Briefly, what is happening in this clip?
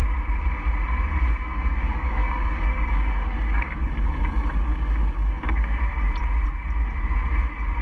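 Steady wind rush and road rumble on a moving camera's microphone, with a faint steady hum underneath and a few sharp knocks from bumps.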